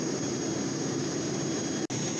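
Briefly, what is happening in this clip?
Turboprop airliner engines running close by on an airport apron: a loud, steady whine and rush of engine noise.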